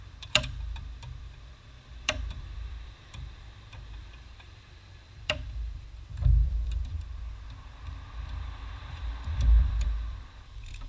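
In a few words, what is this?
hand tool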